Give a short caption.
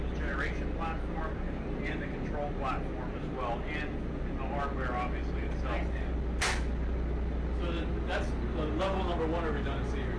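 Steady low drone of paralleled generator sets running, under overlapping voices.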